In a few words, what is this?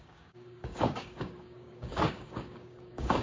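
trampoline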